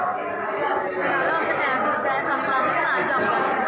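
Chatter of several people talking over one another in a large, busy room.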